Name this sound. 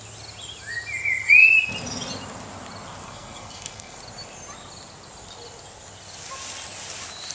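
birds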